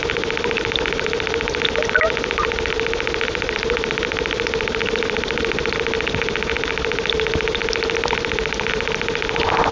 Utena, Lithuania, underwater machanica
hydrophone recording in the swamp. have no idea about the source of the sound. and even there you can hear the sound of traffic:)